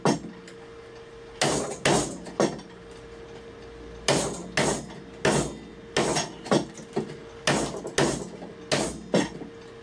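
Hammer striking a chisel to chop a mortise in hardwood, about a dozen sharp blows in runs of two or three with short pauses between.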